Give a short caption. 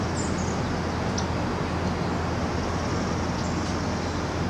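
A steady low background rumble.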